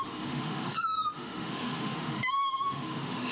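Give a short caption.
Steady jet-engine hiss on an airport apron, dropping out a few times. Several short, high squeals rise in pitch over it.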